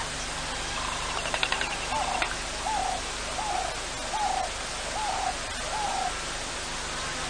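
A bird calling: a brief rapid rattle, then six hooting whistled notes, each rising and falling, repeated a little under a second apart.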